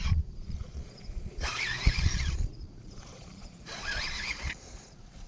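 Baitcasting reel cranked in three short bursts, its gears whirring, while a hooked bass is reeled in. A dull thump comes near the end.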